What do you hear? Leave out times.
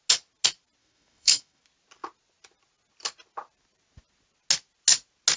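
Casino chips clicking sharply as the losing hard-way bets are picked up off a craps layout after a seven.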